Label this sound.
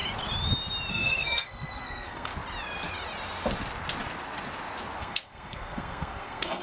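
bird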